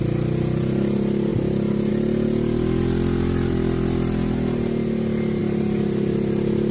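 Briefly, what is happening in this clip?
Off-road vehicle's engine, first at a slow, evenly pulsing idle.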